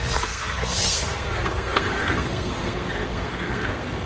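Canon PIXMA iP2870 inkjet printer working through its start-up cycle after a button press for a test print: a low steady mechanical noise with short hissy swells near the start and about a second in, and a few faint clicks.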